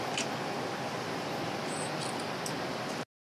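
Metal clicks from a chain strainer and its chain being worked back along a high-tensile fence wire: one sharp click just after the start, a softer one half a second later, then a few faint ticks over steady low hiss. The sound cuts off about three seconds in.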